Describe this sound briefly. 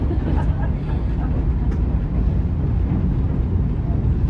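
Steady low rumble of a passenger railroad coach running through a rail tunnel, heard from inside the car.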